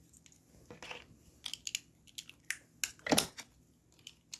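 Plastic Lego pieces clicking against each other and snapping together during building: a scatter of sharp, irregular clicks, the loudest about three seconds in.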